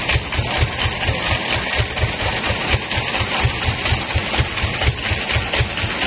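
Large vertical band saw running and cutting through a wooden block. A steady hiss sits over a low, even throb of about six beats a second from the machine's drive.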